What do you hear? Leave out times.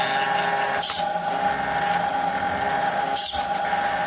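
Stepper motors of a homemade sphere plotter whining at shifting pitches as they turn the bauble and swing the pen arm, over a steady high whine.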